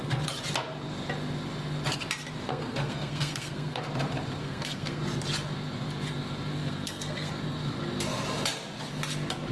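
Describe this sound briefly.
Two metal spatulas chopping, scraping and tapping on a steel cold plate as freezing ice-cream base is worked into rolled ice cream, giving quick irregular clicks and clacks, over a steady low hum.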